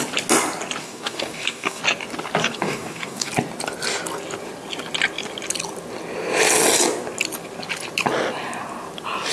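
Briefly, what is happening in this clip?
Close-up eating sounds of a person eating spicy mala noodle soup: steady chewing and biting of noodles and toppings, broken by several loud slurps.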